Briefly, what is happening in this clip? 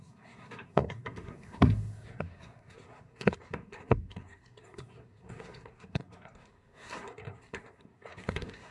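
Scattered knocks, scrapes and rubbing close to the microphone.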